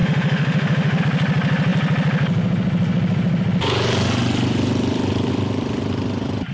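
A motorcycle engine running at idle with a steady, rapid pulse. From about four seconds in a broad hiss joins it and cuts off suddenly near the end, where the engine sound drops in level.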